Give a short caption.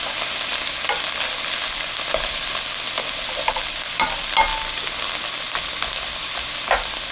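Shrimp and chopped onion sizzling in a nonstick wok as a spatula stirs them, with sharp clicks each time the spatula knocks against the pan.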